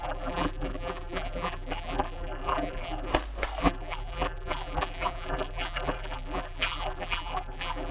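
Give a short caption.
Close-up crunching and chewing of fluffy, snow-like ice, picked up by a clip-on mic: a dense, irregular run of crisp crunches with no pauses, over a steady low hum.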